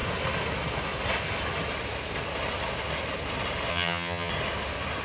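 A swollen, muddy river in flood rushing steadily, a deep continuous rumble of fast-moving water.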